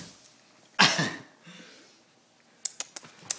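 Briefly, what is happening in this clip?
Puppy play scuffling on a tile floor.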